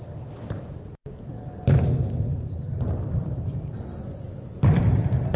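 Loud thuds of a football being struck, about one and a half seconds in and again about four and a half seconds in, each echoing through a large indoor hall. Players' voices are heard faintly underneath.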